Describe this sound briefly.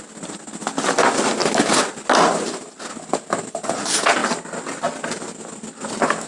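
Papers being handled: rustling and crinkling with scattered light clicks and knocks.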